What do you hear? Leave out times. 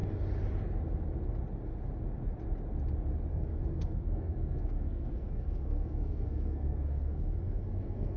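A car driving along a sealed road: a steady low rumble of tyres and engine.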